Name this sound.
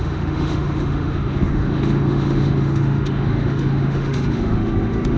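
engine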